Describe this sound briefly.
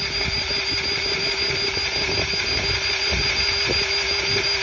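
Battery-powered grease gun running steadily with its trigger zip-tied on: a constant motor hum with a thin high whine above it, pumping grease into a seized engine to free it.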